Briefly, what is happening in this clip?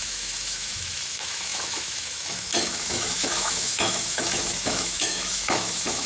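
Chana dal, green chillies and spices sizzling in hot oil in a metal kadhai.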